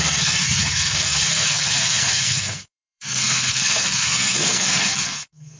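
Egg kulambu gravy simmering in a steel pot, a steady sizzling hiss. It cuts off abruptly about two and a half seconds in, comes back a moment later and stops again shortly before the end.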